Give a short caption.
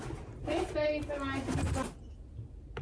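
Clicks and knocks of a hex tool and hands working on a 1/8 RC truggy's chassis while loosening the heated engine mount screws.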